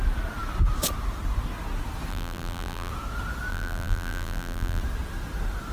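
A faint siren wailing, its pitch slowly falling, rising and falling again, over a low rumble. A single sharp click comes about a second in.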